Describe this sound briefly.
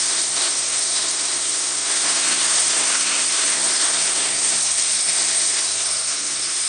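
Tesla coil running.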